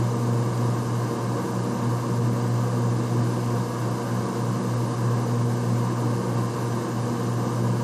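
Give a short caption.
A steady low machine hum with an even drone and no change in pitch or level.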